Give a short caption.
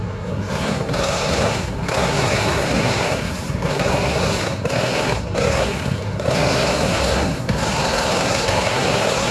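Electric fillet knife buzzing as its reciprocating blades saw through a fish, with several brief stops as the cut is restarted.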